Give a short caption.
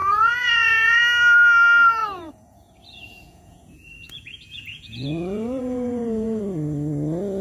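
Tomcat caterwauling.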